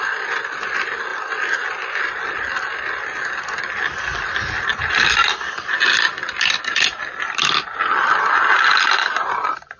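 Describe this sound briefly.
Glass cat's-eye marbles spinning around the clear plastic funnel bowls of a marble run, a steady rolling whirr broken by sharp clicks as marbles knock together and drop into the tubes.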